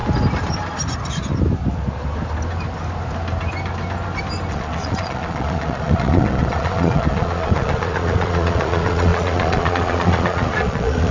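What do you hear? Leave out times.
Heavy construction machinery's diesel engine running steadily, with a light rapid clatter over the drone.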